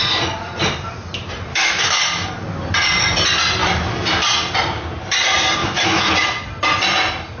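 Pots, pans and dishes clattering and clinking as they are moved about by hand, in a run of irregular knocks and clinks.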